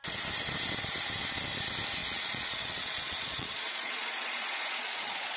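Handheld electric marble cutter with a diamond blade cutting a 45-degree corner off a marble strip: a loud grinding with a high steady whine that begins suddenly. The grinding stops about three and a half seconds in, and the whine then drops slightly in pitch and fades.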